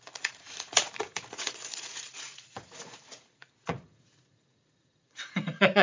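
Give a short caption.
Shrink wrap on a hobby box of trading cards being slit with a small cutter.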